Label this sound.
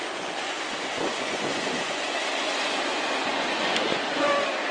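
train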